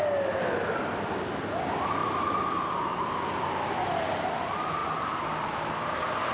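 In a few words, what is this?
fire truck siren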